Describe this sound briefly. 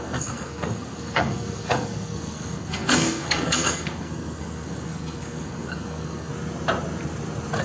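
Road-works machinery running with a steady low hum.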